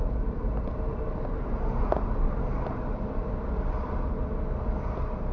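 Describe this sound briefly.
Steady road and engine rumble of a car driving, heard from inside the cabin, with a few light knocks.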